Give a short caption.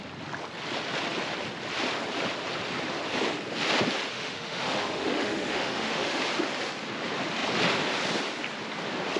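Sailboat under way in open-ocean swells: water rushing and splashing along the hull, with wind buffeting the microphone.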